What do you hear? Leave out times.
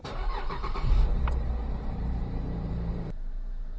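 Car engine starting: a few clicks.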